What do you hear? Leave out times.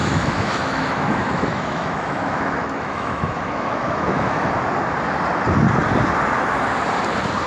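Street traffic noise with a vehicle siren sounding in two short spells.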